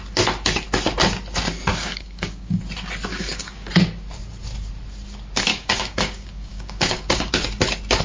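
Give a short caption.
Deck of oracle cards shuffled by hand: quick runs of quiet card clicks and slaps.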